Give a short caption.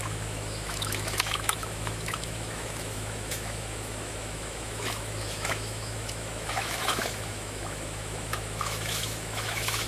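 Water splashing and trickling in irregular bursts over the steady low hum of a motor-driven water pump.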